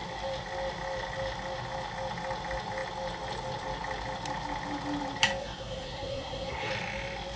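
Small watchmaker-style lathe running with a steady, evenly pulsing hum while a cloth is held against the spinning motor shaft in its collet. A single sharp click comes about five seconds in.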